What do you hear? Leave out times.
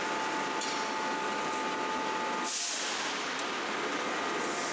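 Forge-shop machinery running at a hydraulic closed-die forging hammer and its forging manipulator.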